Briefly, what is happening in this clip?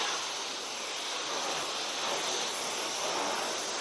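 High-pressure washer lance spraying water onto a car's bodywork: a steady hiss of the jet striking the panels, swelling and fading as the spray moves over the car.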